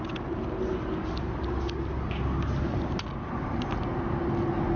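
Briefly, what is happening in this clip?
A motor vehicle's engine running steadily.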